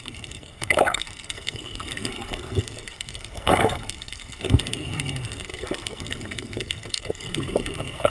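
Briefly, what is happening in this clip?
Seawater gurgling and sloshing against a camera at the surface and underwater.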